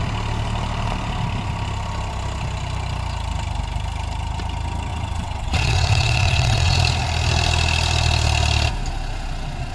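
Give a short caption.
Eicher 548 tractor's three-cylinder air-cooled diesel engine running steadily while pulling a disc plough.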